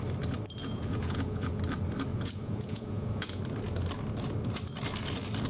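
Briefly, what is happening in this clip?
Small Phillips screwdriver turning out the motherboard screws of a Dell Latitude 5580 laptop: irregular light clicks and ticks, a few with a short metallic ring, over a steady low hum.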